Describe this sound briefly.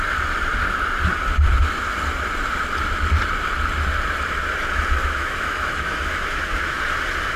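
Whitewater rapids rushing steadily, with irregular deep thumps as splashing water buffets the camera microphone.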